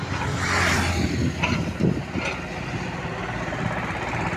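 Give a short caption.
Tata Hitachi crawler excavator's diesel engine running as it digs soil with its bucket.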